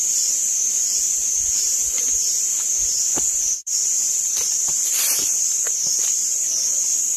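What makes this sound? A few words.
insects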